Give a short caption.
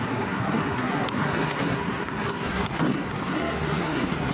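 Steady road traffic noise with scattered clicks and crackles.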